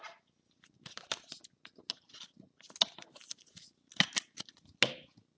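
Sleeved trading card being slid and pressed into a rigid clear plastic card holder: crinkly plastic rustling and scraping with many small clicks, and two louder knocks near the end.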